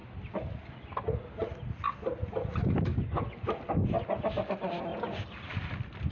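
Aseel chickens clucking: short calls in irregular succession, with a quick run of clucks about three and a half to four and a half seconds in and a few low thumps, the loudest about two and a half seconds in.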